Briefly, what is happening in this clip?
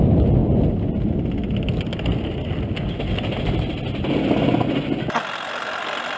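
Roller coaster train rumbling and rattling along its steel track.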